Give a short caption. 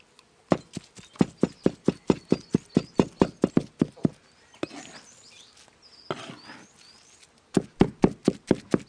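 Steel meat cleaver chopping minced chicken on a wooden cutting board, working herbs and spices into the meat.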